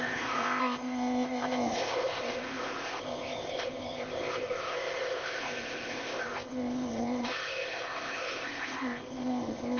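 Router table with a raised-panel bit cutting a sapele panel: a steady motor whine whose tone weakens and returns every second or two as the board is fed past the cutter.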